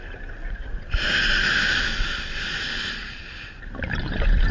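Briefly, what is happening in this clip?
Scuba diver breathing through a regulator underwater.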